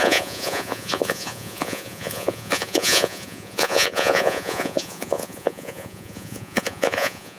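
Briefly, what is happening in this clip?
Metal ladle clinking and scraping against an aluminium cooking pot while stirring chicken curry, in three bouts of clatter with single clicks between.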